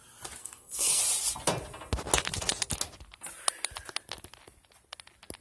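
Handling noise: a short loud rustle about a second in, then a run of irregular clicks and knocks that grow sparser toward the end.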